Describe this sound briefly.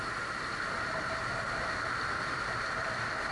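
Steady rush of river water and wind around an inflatable raft moving down a fast-flowing river, with a faint steady tone running through it.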